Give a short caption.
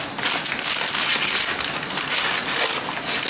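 Brown paper mailer envelope crinkling and crackling as it is cut open with scissors, an irregular run of snips and rustles.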